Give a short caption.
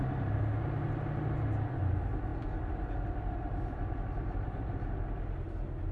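Mercedes-Benz Citaro city bus's diesel engine heard from on board.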